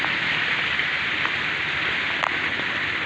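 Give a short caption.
Steady rushing outdoor noise.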